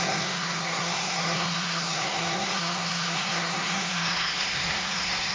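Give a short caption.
Electric delta sander running steadily with 240-grit paper, sanding paint drips off a painted boat hull: a steady motor hum under a loud hiss of the pad on the paint.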